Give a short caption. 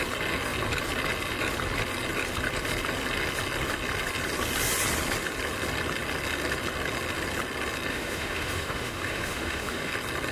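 Road and wind noise from a bicycle-mounted rear camera while riding, with light rattling clicks from the bike.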